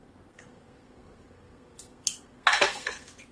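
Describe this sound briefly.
A parcel's packaging being worked open by hand: bursts of rustling and crinkling.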